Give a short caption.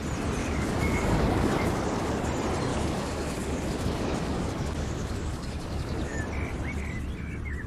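Outdoor nature ambience.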